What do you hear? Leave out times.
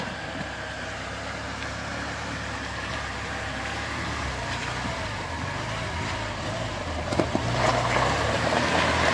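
UAZ Patriot SUV's engine running as it drives through a flooded muddy track, growing steadily louder as it approaches, its pitch rising and falling with the throttle.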